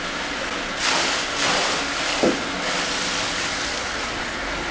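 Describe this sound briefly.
Steady rush of running water at a wooden water wheel.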